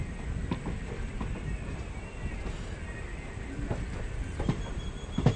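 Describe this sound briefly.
Passenger train coach running along the track, heard from its open doorway: a steady low rumble with irregular clickety-clack as the wheels cross rail joints.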